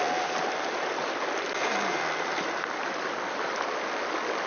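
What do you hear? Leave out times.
Shallow mountain stream rushing over rocks: a steady, even rush of flowing water.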